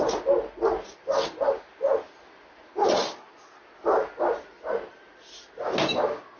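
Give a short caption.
A dog barking repeatedly in short, irregular runs of barks, picked up by a doorbell camera's microphone.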